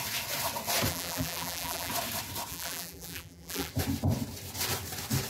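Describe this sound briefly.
Paper interleaf sheet being rubbed over freshly laid gold leaf to burnish it down: faint, quick rubbing strokes.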